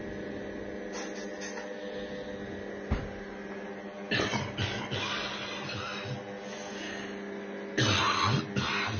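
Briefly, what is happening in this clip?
Cecotec Mambo 8590 kitchen robot running a cooking cycle: a steady motor and fan hum with a few fixed tones.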